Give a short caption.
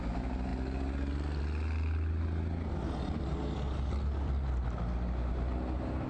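DAF 95 ATI 430 truck's straight-piped diesel engine running loudly under load as the truck drives up.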